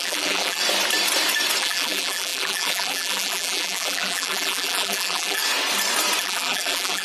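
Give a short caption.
Many people on surrounding balconies clapping, banging metal plates and ringing bells: a continuous clattering, clinking din that holds steady throughout.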